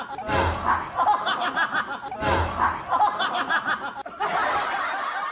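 People laughing: a short canned laugh that repeats about every two seconds. About four seconds in it gives way to a different, duller stretch of laughter.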